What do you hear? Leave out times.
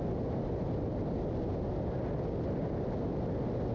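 Motorcycle cruising at a steady highway speed: a constant heavy rush of wind over the microphone, with the engine running steadily underneath.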